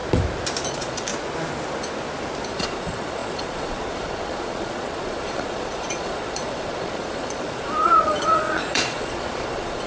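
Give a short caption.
Tent stakes being hammered into hard dirt.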